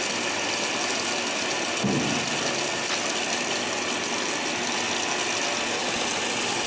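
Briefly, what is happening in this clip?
Vintage Sears Kenmore belt-drive washing machine filling, a steady hiss of water running into the tub.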